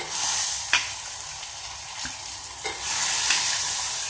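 Freshly washed hyacinth beans sizzling as they go into hot oil and fried onions in a small steel pressure cooker, a steady hiss with a few sharp clinks of a steel spoon against the pot as they are stirred.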